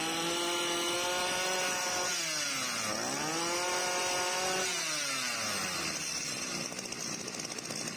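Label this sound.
brush cutter engine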